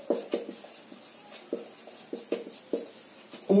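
A marker writing on a whiteboard: a string of short, irregular strokes and taps as a word is written out. A man starts speaking near the end.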